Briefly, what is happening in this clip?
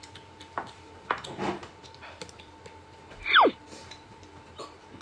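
Chopsticks and spoons clinking and knocking against glass bowls and a metal hot pot, light and scattered over a steady faint hum.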